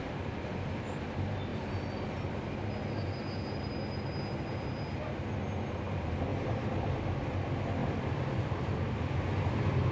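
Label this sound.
bus engine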